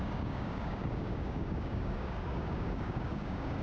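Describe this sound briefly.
Wind buffeting the microphone of a vehicle driving at speed, with the steady rumble of engine and tyres underneath.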